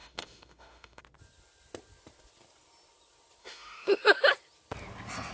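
A few light knocks, then a girl's short, loud, high-pitched squeal about three and a half seconds in.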